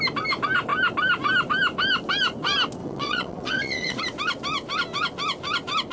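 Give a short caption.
Gulls calling over a steady wash of surf.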